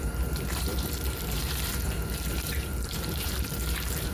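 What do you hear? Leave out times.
Creamy tuna noodle casserole being stirred with a spatula in a glass baking dish: soft, wet squishing of sauce-coated noodles in irregular strokes.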